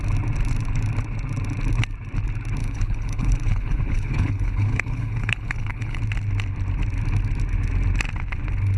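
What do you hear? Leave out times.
Dirt bike engine heard from a camera mounted on the bike, running under load on a rough trail, its engine speed rising and falling as the rider works the throttle. Scattered sharp knocks from the bike jolting over the rough ground run through it.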